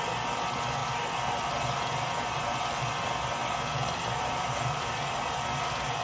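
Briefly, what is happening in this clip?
Electric stand mixer running steadily, its flat beater churning thick pound cake batter as flour is mixed in.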